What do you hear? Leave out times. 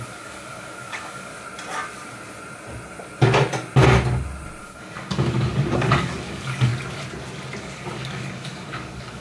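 Kitchen tap running into a steel sink while a frying pan is washed, with a few sharp clunks of the pan against the sink.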